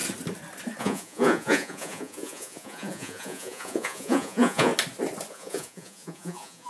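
Manchester terrier puppies playing, with many short, irregular puppy yaps and whimpers.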